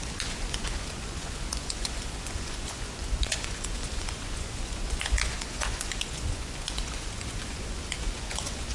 Sound effects > Natural elements and explosions
dripping rain hitting leaves 2
Dripping rain in forest hitting leaves. Sounds like a fire. Location: Poland Time: November 2025 Recorder: Zoom H6 - SGH-6 Shotgun Mic Capsule
ambience, autumn, dripping, drumming, fire, forest, leaves, rain, rustle